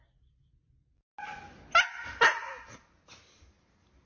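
A dog barking: a short run of pitched yelps about one and a half seconds in, with two loud barks about half a second apart.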